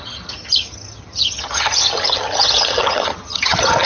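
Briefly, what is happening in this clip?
Small birds chirping.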